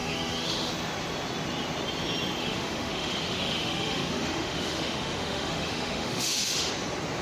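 Steady running noise of a Mumbai Metro train standing at the platform, with a short, loud hiss of air about six seconds in.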